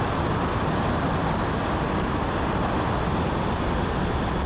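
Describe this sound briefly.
Steady rush of water pouring over a dam spillway, an even hiss that holds at the same level throughout.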